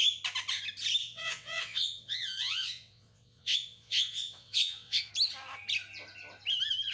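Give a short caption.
Javan myna (jalak kebo) chattering in rapid bursts of varied squawks and whistled notes, broken by short pauses.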